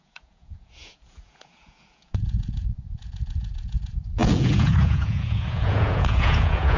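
M136E1 AT4-CS 84 mm anti-tank launcher fired once about halfway in: a single sharp blast with a long rolling echo. A second, fainter crack follows under two seconds later, the round hitting downrange. Wind rumbles on the microphone from about a third of the way in.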